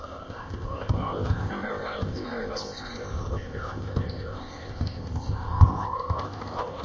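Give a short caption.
Basketball being dribbled on a hardwood gym floor, with repeated bounces, under players' voices calling out during play, all echoing in a gymnasium.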